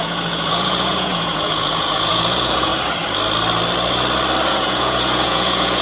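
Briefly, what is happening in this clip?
Kubota M6040SU tractor's diesel engine working as its front blade pushes soil, the engine note wavering up and down as the load changes.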